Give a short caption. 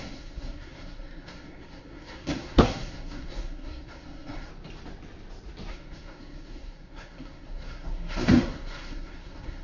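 Boxing gloves landing punches on gloves and headgear during sparring.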